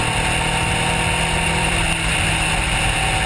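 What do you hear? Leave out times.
A Honda CBR500R's 471 cc parallel-twin with a Two Brothers aftermarket exhaust, running steadily under way at road speed and heard from a camera on the bike.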